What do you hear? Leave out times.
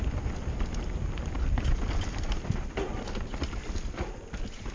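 Mountain bike descending a dirt forest singletrack: tyres rolling over dirt and roots with irregular clicks and knocks of chain slap and rattling parts, over a steady low rumble of wind on the camera's microphone.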